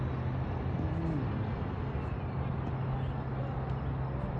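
A steady low mechanical hum under a constant rush of outdoor noise.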